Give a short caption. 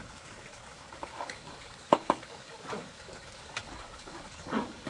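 Metal spoon clinking and scraping against a cooking pan and bowl as food is stirred and dished up: scattered short clicks and knocks.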